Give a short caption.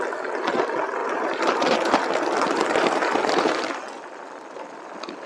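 Motorcycle engine running on the move.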